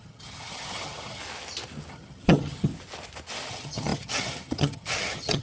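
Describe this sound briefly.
Hands tearing, squeezing and pressing slime, giving dense crackling, crinkling and tearing sounds.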